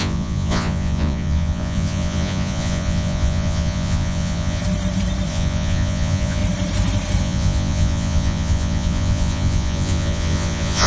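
Rat rod's V8 engine idling with a steady low rumble, with two brief clicks in the first second as the hood latch is worked and the hood lifted. Near the end the sound gets louder and rougher in short bursts.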